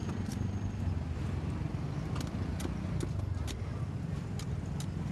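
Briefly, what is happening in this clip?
A large knife chopping into coconuts: a dozen or so sharp, irregular strikes, over steady traffic and engine noise.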